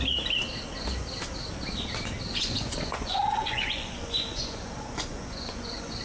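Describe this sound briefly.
Forest ambience: a few short bird calls scattered over a steady high insect whine and a regular high-pitched pulsing.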